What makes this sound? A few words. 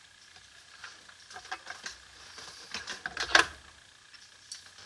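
handling noise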